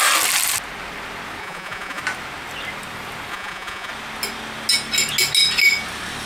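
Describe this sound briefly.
Minced tomato sizzling loudly as it hits a frying pan of hot onions and is stirred, with the metal spoon scraping and clinking in the pan.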